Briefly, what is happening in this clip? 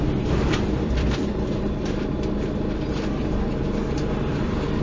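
Mercedes-Benz O530 Citaro city bus with a Euro 4 diesel engine, heard from inside while under way: steady engine running with road and tyre noise.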